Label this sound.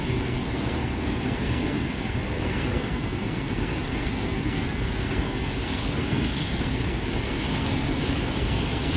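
freight train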